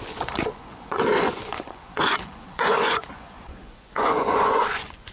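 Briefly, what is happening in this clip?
Chopped onion and sliced tomato scraped off a plastic cutting board into a stainless-steel frying pan.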